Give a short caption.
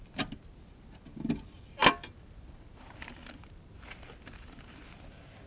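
Latch and lid of a metal ammunition can clanking open.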